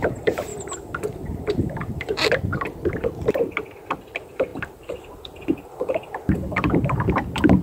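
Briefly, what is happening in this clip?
Kayak paddling: the paddle blades dip and pull through the river water, with many small, irregular splashes and drips around the kayak.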